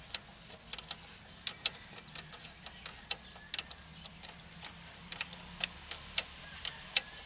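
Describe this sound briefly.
Sharp, irregular metal clinks and taps of open-end wrenches on the bolts, spring bracket and diaphragm housing of an Airman air compressor's regulator as the diaphragm is being changed, with the compressor not running.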